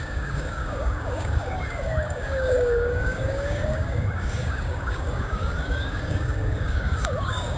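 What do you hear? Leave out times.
Emergency vehicle siren wailing.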